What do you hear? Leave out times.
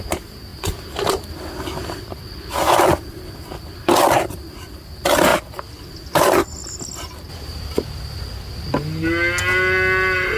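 Metal scoop digging into a heap of crushed stone and tipping it into a galvanised bucket: a string of gritty scrapes and rattling pours at uneven intervals.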